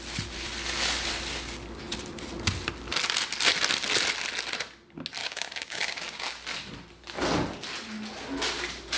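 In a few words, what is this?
household noise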